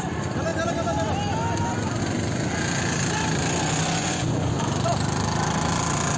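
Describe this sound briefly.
Motorcycle engines running under a crowd of men's overlapping voices.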